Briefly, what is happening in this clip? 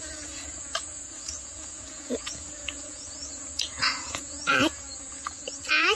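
Steady high-pitched drone of insects in a field, with a few light clicks of forks and spoons against plastic bowls.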